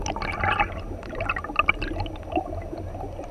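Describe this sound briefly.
Shallow river current heard through an underwater camera.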